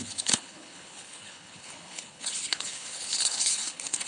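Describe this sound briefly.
Origami paper rustling and crinkling as it is folded and creased by hand.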